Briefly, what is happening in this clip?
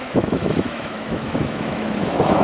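Rally cars at speed on a gravel stage, engines revving hard and dropping back through gear changes as they pass, with the rush of tyres on loose gravel.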